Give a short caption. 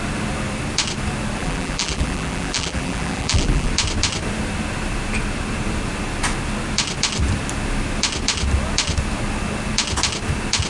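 Typing on a computer keyboard: sharp key clicks in short, irregular runs, over a steady background hiss.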